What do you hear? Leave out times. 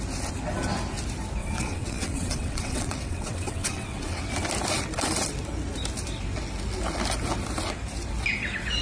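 Dry whole red chillies crackling as they are snapped in two and their stems pulled off, with a plastic packet crinkling; scattered small crackles and clicks.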